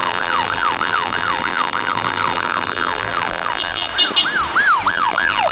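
Ambulance siren wailing in a fast yelp, its pitch rising and falling about three times a second over street noise. Around two-thirds through a short run of high beeps joins in, and near the end the sweeps slow and dip lower.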